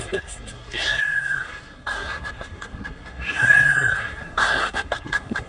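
Two meows, each rising then falling in pitch, about a second and a half and three and a half seconds in. Short hissing bursts follow each one, over a low rumble.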